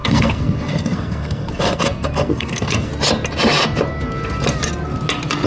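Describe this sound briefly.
Hand tools working on metal parts at a motorcycle's front wheel hub: irregular metallic clicks, knocks and rubbing as parts are fitted.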